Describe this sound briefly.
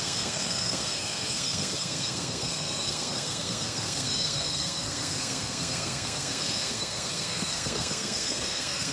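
Turbine aircraft engine running steadily and loud, with a constant high-pitched whine over a broad rushing noise.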